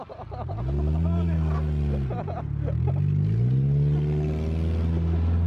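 Compact car's engine revving, its pitch climbing and falling back twice and then held high, with people laughing over it near the start.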